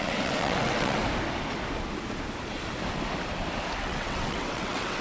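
Ocean surf: small waves breaking and washing in over a sandy shore, a steady rushing that swells and eases.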